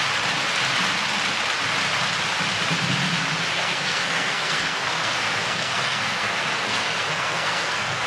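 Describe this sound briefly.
H0-scale model passenger train running on the layout's track.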